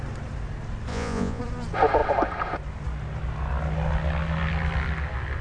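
Light aircraft's piston engine and propeller running, a steady low drone with higher engine tones that swell and bend in pitch through the middle.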